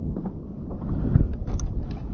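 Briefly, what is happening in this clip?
Clicks, scrapes and knocks of a fishing rod and reel being handled on a kayak.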